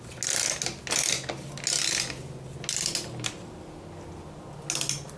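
Ratcheting torque wrench being worked back and forth on a mountain bike's suspension link pivot bolt: five short bursts of fast pawl clicking, the last near the end.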